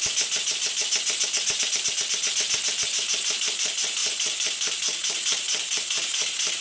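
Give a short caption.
Small model horizontal mill engine, built without piston packing or stuffing box, running steadily at speed. It gives a rapid, even ticking beat over a constant hiss.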